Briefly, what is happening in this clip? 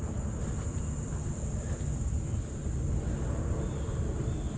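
Steady high-pitched drone of insects in the trees, unbroken throughout, over a constant low rumble.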